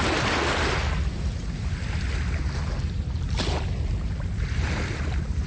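Small sea waves washing onto a sandy beach: a loud surge of surf in the first second, fainter washes about three and a half and five seconds in, over a steady low rumble of wind on the microphone.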